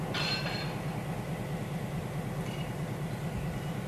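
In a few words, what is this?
diesel locomotive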